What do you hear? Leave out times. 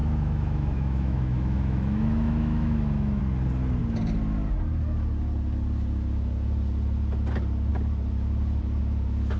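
Can-Am Maverick X3 side-by-side's turbocharged three-cylinder engine running under way.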